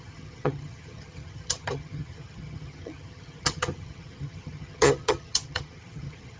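Plastic push buttons of a Radiomaster TX16S radio transmitter's six-position switch clicking as a finger presses them. Sharp clicks, mostly in quick pairs, with a run of four near the end.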